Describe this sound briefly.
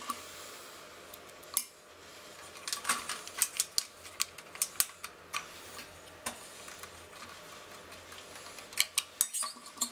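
Scattered sharp metallic clicks and clinks from hands fitting a control unit and its wiring into the stainless steel housing of an FJ 15 mini pasteurizer, over a low steady hum.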